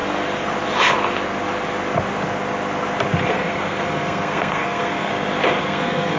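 Scattered small clicks and rustles of a flat black case being handled, over a steady background hiss and hum.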